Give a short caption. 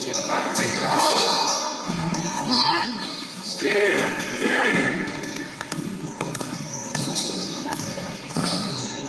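A basketball bouncing on a sports hall court during a game, with players' voices calling out and echoing in the large hall.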